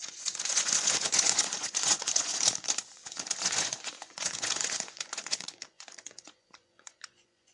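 Plastic cookie bag crinkling in dense spells as it is handled and turned over, thinning to a few scattered crinkles about five and a half seconds in.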